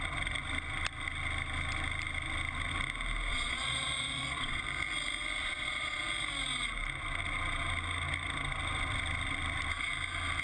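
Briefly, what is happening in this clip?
Timberjack 201 log skidder's engine running under way, heard up close: a loud, steady drone whose pitch rises and falls a few times as the throttle changes.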